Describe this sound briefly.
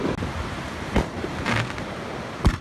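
Consumer fireworks going off: a rocket launching and shells bursting, heard as scattered sharp pops and bangs.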